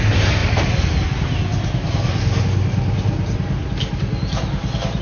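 Steady low hum of street traffic, with a motor vehicle engine running, and a few faint clicks.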